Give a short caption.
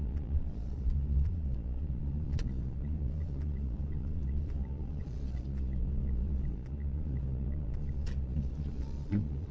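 Car cabin road noise: a steady low rumble of the car driving.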